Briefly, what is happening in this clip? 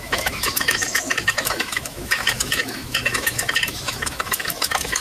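Irregular small metallic clicks and rattles as the rear brake pedal's pivot bolt is unscrewed by hand and the loose pedal parts knock together.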